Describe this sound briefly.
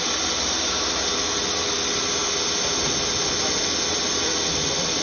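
CF-RT1625ATC automatic tool change CNC wood router running steadily as its spindle head works a small wooden panel: a constant machine whine over an even rushing noise.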